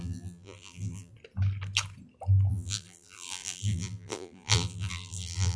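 A person chewing and biting into food with her mouth close to the microphone: irregular sharp mouth clicks between chews.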